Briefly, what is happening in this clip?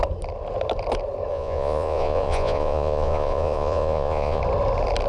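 Bicycle riding noise picked up by an action camera on the move: wind rumble on the microphone and steady tyre and drivetrain noise.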